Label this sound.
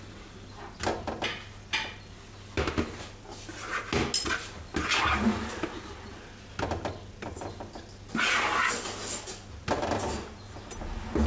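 pot stirring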